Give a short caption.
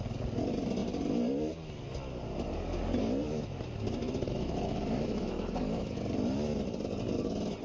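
Orange KTM enduro dirt bike's engine revving up and down over and over under a helmet camera as it claws over rocks, with clattering from the bike on the stones.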